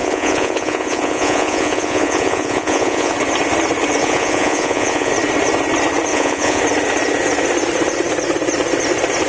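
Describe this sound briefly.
Helicopter engines and rotor heard from inside the cabin: a loud, steady drone.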